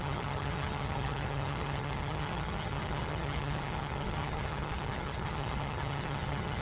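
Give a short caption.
Heavy rotator tow truck's diesel engine running steadily at idle, a constant low rumble.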